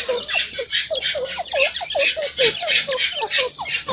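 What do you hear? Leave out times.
Grey francolins calling.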